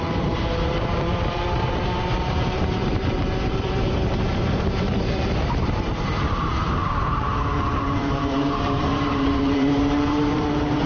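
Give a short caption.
Racing kart engine at full race pace, its pitch repeatedly climbing on the straights and dropping into the corners.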